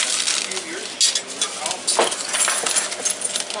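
A few light clinks and knocks of small hard objects being handled, the clearest about a second in and again about two seconds in.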